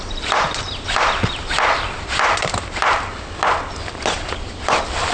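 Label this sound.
tool strikes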